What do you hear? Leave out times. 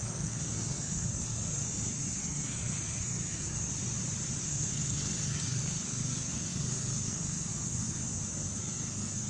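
Outdoor ambience: a steady high-pitched insect drone over a low rumble.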